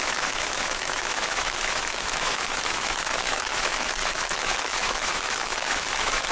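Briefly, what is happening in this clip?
Heavy rain falling steadily: a dense patter of countless drop clicks that swells a little now and then.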